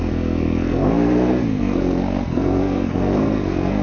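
Yamaha YZ250FX dirt bike's single-cylinder four-stroke engine under throttle, revving up about a second in, then falling and picking up again several times as the rider rolls on and off the gas along a trail.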